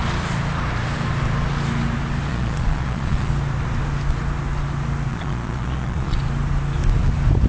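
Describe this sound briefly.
Hoofbeats of a gaited Rocky Mountain / Kentucky Mountain mare on a gravel path, a run of sharp clip-clops that thin out and fade as she moves away. A steady low rumble runs underneath.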